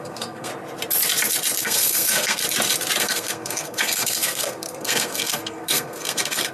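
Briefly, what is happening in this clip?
Spatulas scraping under toasted egg bread on a foil-lined metal baking tray.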